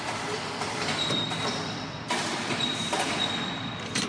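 Factory machinery running: a steady rumble with scattered sharp metallic clicks and knocks, and a faint high squeal that comes in twice.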